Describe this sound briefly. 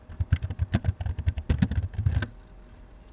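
Typing on a laptop keyboard.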